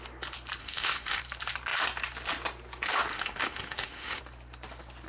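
Wrapper of a 2012 Topps Gypsy Queen baseball card pack crinkling and tearing as it is pulled open, a run of crackles loudest about two and three seconds in, then dying away.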